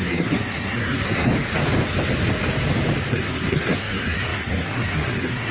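Steady road noise from travelling on a wet road: a low rumble with the hiss of tyres on water, mixed with wind buffeting the microphone.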